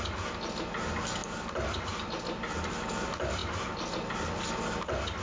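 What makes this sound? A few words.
wire-forming machine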